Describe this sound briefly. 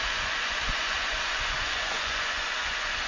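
Wind buffeting the microphone of a helmet-mounted camera on a moving Can-Am Spyder three-wheeled motorcycle, an uneven low rumble over a steady rush of air, with the engine running steadily underneath.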